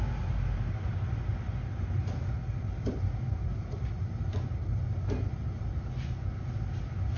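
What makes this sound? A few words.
rumble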